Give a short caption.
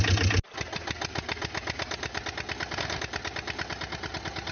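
An engine running with a regular rapid firing beat, cut into several segments.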